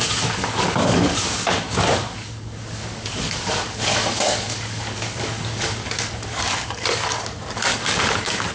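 Bags and packaging being handled and rummaged through: rustling with scattered knocks and thumps.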